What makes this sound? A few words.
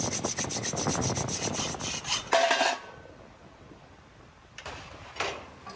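hacksaw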